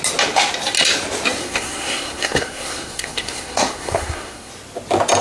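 Bicycle tyre being worked off its rim by hand, with a plastic tyre lever hooked under the bead: scattered clicks, taps and scrapes of rubber and plastic against the metal rim. A couple of dull knocks come near the end.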